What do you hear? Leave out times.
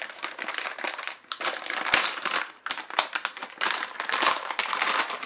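Metallised anti-static bag crinkling and rustling as a graphics card is worked out of it: a run of crackly bursts with a few brief pauses.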